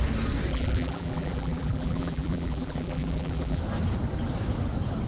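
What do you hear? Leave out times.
Outdoor ambience in a garden: a steady low rumble with faint insects buzzing high above it and a few small clicks and leaf rustles as pumpkin flowers are picked.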